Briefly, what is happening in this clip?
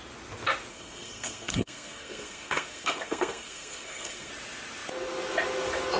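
Hand-tool work on an old diesel engine's metal tank.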